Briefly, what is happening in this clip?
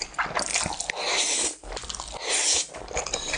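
Wet eating sounds of black-bean-sauce noodles (jjajangmyeon): slurping and chewing with crunchy bites.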